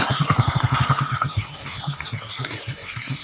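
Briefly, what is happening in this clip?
Motorcycle engine running with a fast, even low pulse.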